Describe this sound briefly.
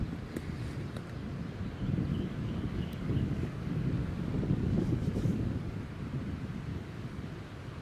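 Wind gusting over the microphone, a low uneven rumble that rises and falls, with leaves rustling in the trees.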